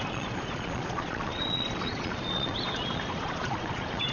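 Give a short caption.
Soft trickling water with several short, high whistled bird notes spread through, some ending in a quick upturn.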